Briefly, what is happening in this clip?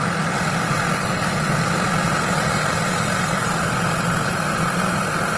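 Handheld butane gas torch burning steadily with a continuous hissing rush, its flame heating a copper refrigerator filter drier for brazing work.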